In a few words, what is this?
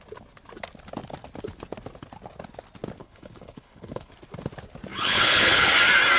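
horse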